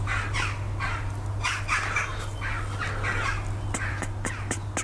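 Repeated rasping scrapes, a few a second, of a hand tool worked inside an engine crankcase, then a quick run of sharp ticks and taps about four seconds in.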